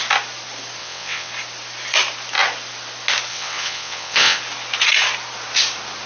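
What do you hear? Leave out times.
Irregular short clicks, taps and rustles of stiff cardstock and a hot glue gun being handled while a small folded paper box drawer is glued together, over a faint steady low hum.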